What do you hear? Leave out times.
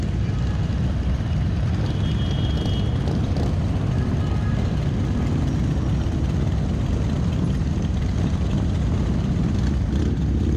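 Motorcycle engine rumbling steadily at low riding speed amid many other motorcycles, with wind on the microphone.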